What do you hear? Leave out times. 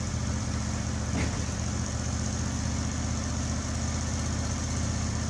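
Norwood LumberMate LM29 portable bandsaw mill's engine idling steadily, with a couple of faint knocks.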